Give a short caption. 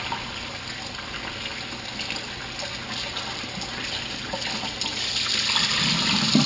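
Kitchen faucet running into a bowl of catfish fillets in a stainless steel sink, with splashing as hands rub the meat under the stream to rinse the blood out.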